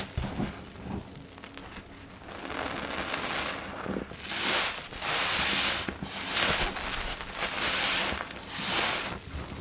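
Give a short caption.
A wet blue sponge squeezed and kneaded by hand in a basin of soapy water and thick foam: repeated squelching and sloshing in bouts, with quieter stretches between.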